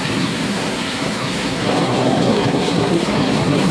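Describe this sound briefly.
Heavy rain pouring steadily in a thunderstorm.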